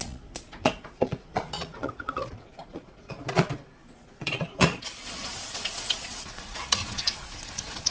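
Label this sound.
deep frying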